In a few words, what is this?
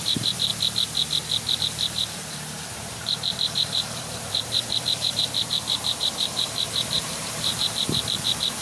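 animal call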